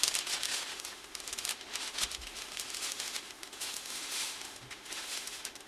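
Plastic bag crinkling and rustling continuously as a jersey is handled and packed into it.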